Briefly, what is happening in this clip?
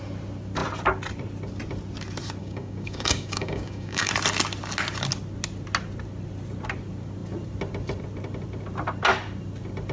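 Disposable aluminium foil tray crinkling and clicking now and then as grilled zucchini slices are laid into it by hand.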